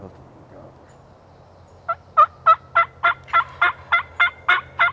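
Turkey yelping: a run of about a dozen evenly spaced, loud yelps, about three a second, starting about two seconds in.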